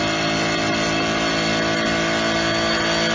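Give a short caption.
Ford Mustang GT's 5.0-litre V8 running under load on a chassis dynamometer, its pitch climbing slowly and steadily along with a thin high whine.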